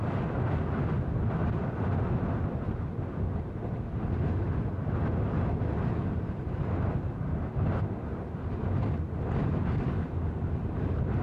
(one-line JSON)
{"title": "Digulleville, France - Wind thru window van", "date": "2015-12-08 16:30:00", "description": "Wind thru window's van, Zoom H6", "latitude": "49.72", "longitude": "-1.85", "altitude": "5", "timezone": "Europe/Paris"}